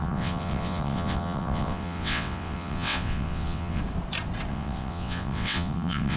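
A few sharp metal clicks and clinks, scattered and irregular, the loudest near the end, as the back wheel is worked off a hand-push garden seeder. A steady low engine hum runs underneath.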